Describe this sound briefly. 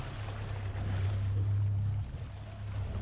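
Fishing boat's engine running with a steady low drone, under the rush of water against the hull and wind.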